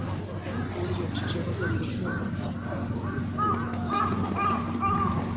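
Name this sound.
bird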